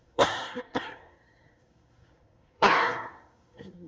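A person coughing close to the microphone: a double cough about half a second in, a second hard cough a couple of seconds later, and a smaller one near the end.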